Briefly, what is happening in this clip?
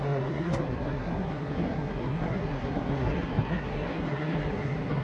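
Steady road and engine noise inside the cabin of a 1966 Ford Mustang cruising at about 50 mph.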